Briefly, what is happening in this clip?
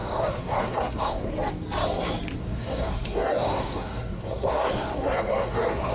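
Wooden spatula scraping and stirring around a nonstick wok through a thick chilli sauce, in repeated irregular rasping strokes.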